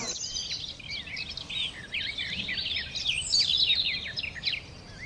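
Many small birds chirping and calling at once, a dense flock chorus of quick, high notes that sweep up and down and overlap. A short bump about half a second in.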